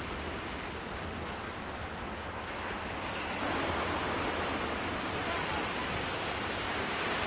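Ocean surf breaking on rocks: a steady rush of wave noise that grows a little louder about halfway through.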